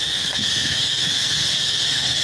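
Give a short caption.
Steady, shrill chorus of insects droning without a break, with a few soft low knocks and rustles now and then.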